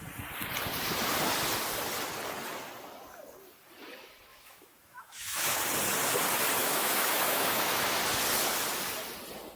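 Small sea waves breaking and washing up onto a sandy shore, in two swells: one near the start that ebbs away, and a second that rises suddenly about halfway through, holds for a few seconds, then fades.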